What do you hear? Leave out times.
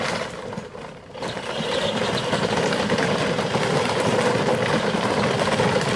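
Children's battery-powered ride-on quad driving along a gravel path: its electric motors and gearboxes whir steadily while the plastic wheels crunch over the gravel.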